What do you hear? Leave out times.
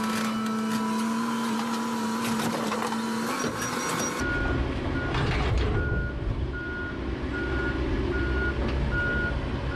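A John Deere rail-mounted material handler working a wooden railroad tie pile: its engine and hydraulics run with a steady drone, broken by repeated clunks and knocks as the grapple handles and drops ties.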